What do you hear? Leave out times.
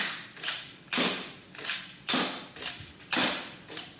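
Nerf Elite 2.0 spring-powered dart blaster being primed and fired again and again.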